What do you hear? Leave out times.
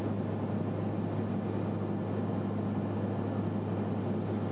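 Steady drone of a Cessna Silver Eagle 450's Rolls-Royce 250 turboprop engine and propeller, heard inside the pressurized cabin in flight.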